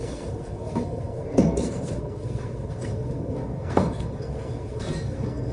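Glazed ceramic cups set down one at a time on the brick rim of a kiln: a few short clinks about two seconds apart, the first clear one, about one seconds in, the loudest.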